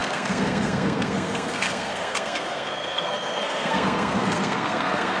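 Ice hockey game sound: skates scraping on the ice and sharp clacks of sticks and puck over steady arena crowd noise.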